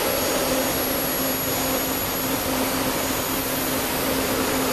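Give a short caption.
Turbomeca Astazou 3N2 gas turbine running steadily at speed with a high whine.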